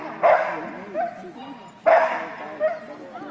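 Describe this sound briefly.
A dog barking.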